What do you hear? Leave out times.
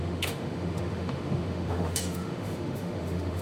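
Pepper grinder being twisted over the food.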